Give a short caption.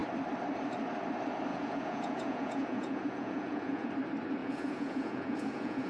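Milling machine running at 350 rpm with its power feed on, driving a 10 mm HSS drill bit steadily into a metal block.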